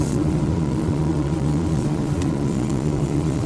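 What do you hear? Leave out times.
A car moving slowly: a steady low engine hum with road noise.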